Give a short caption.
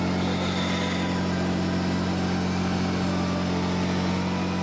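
Small portable generator engine running at a steady speed, a constant hum with a low drone.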